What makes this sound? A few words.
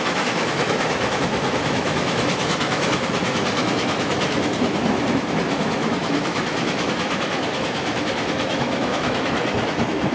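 steam train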